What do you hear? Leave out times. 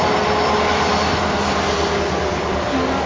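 A passenger train hauled by an EMD WDP4D diesel locomotive running past, with the coaches' wheels rolling on the rails and squealing.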